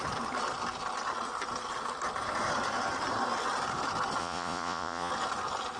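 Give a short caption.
Electric dirt bike ridden over a rocky trail: a loud, continuous clatter of the bike's frame and parts rattling and its tyres crunching over stones and dry leaves, full of sharp knocks.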